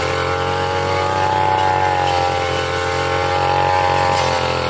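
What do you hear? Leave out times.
Backpack brush cutter with a circular blade, its petrol engine running at high revs.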